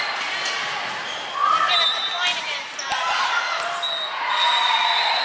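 Indoor volleyball rally: a volleyball struck sharply several times, with players' voices over it, echoing in the gym.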